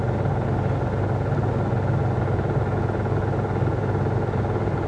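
Steady low hum under a faint even hiss, unchanging throughout.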